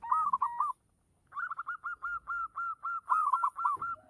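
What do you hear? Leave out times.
Local Javanese zebra dove (perkutut) singing: about eight phrases of fast, staccato cooing notes, each phrase a rapid string of repeated notes, separated by short pauses.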